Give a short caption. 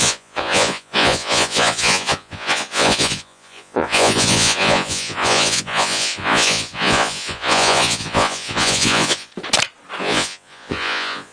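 Handling noise on a phone's own microphone: a dense run of scrapes, rubs, knocks and crackles as the phone is jostled and fumbled in the hand, broken by a few short pauses.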